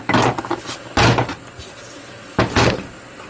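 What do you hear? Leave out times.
Irregular metallic clinks, scrapes and knocks from a small three-jaw lathe chuck being handled on a wooden bench during disassembly, with a screwdriver worked inside it. A few knocks are much louder.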